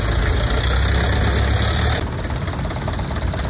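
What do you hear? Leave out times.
Vintage Ferguson tractor engines running steadily at low revs.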